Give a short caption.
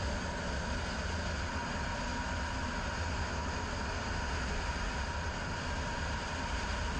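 Racing riverboat's outboard motor running steadily at high speed, with wind buffeting the helmet-mounted microphone.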